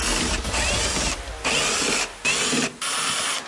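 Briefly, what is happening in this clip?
Power screwdriver running in about eight short runs with brief pauses between, its motor whine rising during each run as it drives screws out.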